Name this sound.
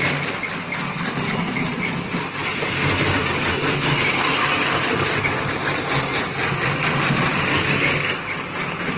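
toy train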